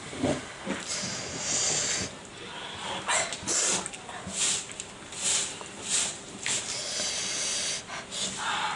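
Close-up eating sounds of a person eating rice by hand: chewing, lip smacks and noisy breaths come in short bursts, and the loudest comes about three and a half seconds in.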